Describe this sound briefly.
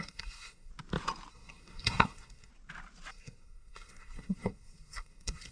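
Wood being chopped.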